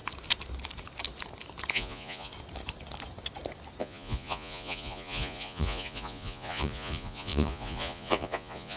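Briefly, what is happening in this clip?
Dog eating from a ceramic plate right at the microphone: irregular wet chewing and licking smacks, with small clicks of tongue and teeth on the plate.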